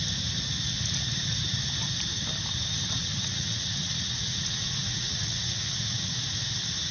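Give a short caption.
Steady, unbroken high-pitched insect chorus over a low steady hum.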